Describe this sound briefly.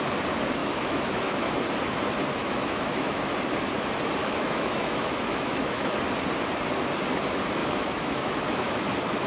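River rapids rushing steadily over rocks and boulders: a loud, even sound of white water.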